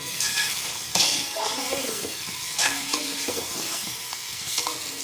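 Flat metal spatula scraping and stirring prawns through a thick masala in a small kadai, with the oil sizzling underneath. A few louder scrapes stand out, the loudest about one and two and a half seconds in.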